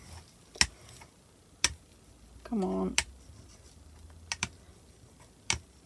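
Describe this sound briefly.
Rubber brayer rolling white acrylic paint across a gelli plate: a string of irregular sharp clicks and taps as the roller is run back and forth over the plate and lifted.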